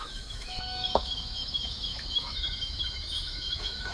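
Insects chirping steadily, a regular pulsing chorus like crickets, with a couple of short faint knocks in the first half.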